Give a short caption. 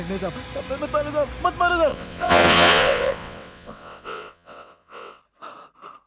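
A man whimpering and crying in terror.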